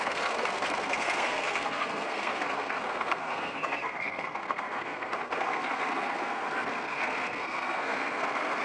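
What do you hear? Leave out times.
Amusement-ride train running along its track: a steady loud rumble and rattle, with a few faint high squeals over it.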